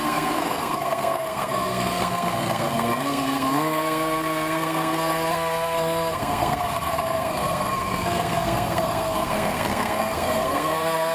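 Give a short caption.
Tuned 70cc two-stroke Puch Maxi racing moped engine at race pace, heard from on board. Its pitch dips and climbs back up several times as it slows for corners and accelerates out of them.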